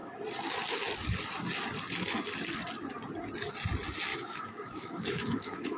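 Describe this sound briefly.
Plastic packaging crinkling and rustling in irregular bursts as a plastic mailer bag and a clear plastic bag are handled and opened, with a few soft knocks.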